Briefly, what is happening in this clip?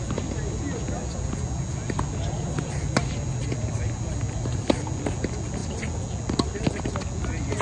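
Tennis being played on an outdoor hard court: scattered sharp pops of racquets striking the ball and shoes on the court, over a steady low rumble.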